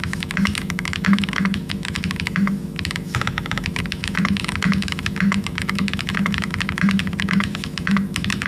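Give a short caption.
Steady, fast typing on an Ikki68 Aurora mechanical keyboard with lubed Tecsee Ice Candy switches and transparent crystal keycaps.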